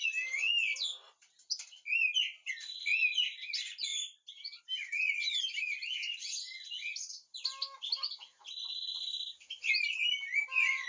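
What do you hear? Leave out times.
Several songbirds, blackbirds among them, singing and chirping together.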